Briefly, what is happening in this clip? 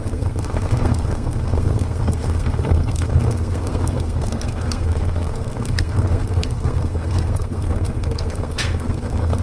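Wood fire burning: a steady low rush of flames with irregular sharp crackles and pops from the burning wood.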